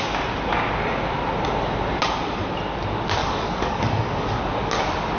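Badminton rackets striking a shuttlecock in a rally: about five sharp, crisp hits spaced roughly a second apart, over a steady indoor arena hum.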